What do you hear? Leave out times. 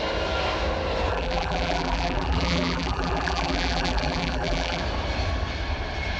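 The four Rolls-Royce Trent 500 turbofans of an Airbus A340-642 at takeoff thrust on the takeoff roll, as the jet accelerates past and away down the runway.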